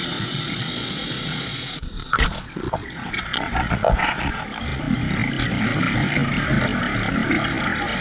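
Underwater sound of scuba breathing through a regulator, with exhaled bubbles gurgling, heard through a camera's waterproof housing. A sharp knock about two seconds in, with a few smaller clicks after it.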